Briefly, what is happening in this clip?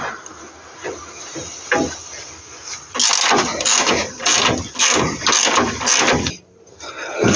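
Socket ratchet wrench clicking in short runs as the nuts on a sway bar bush clamp are undone.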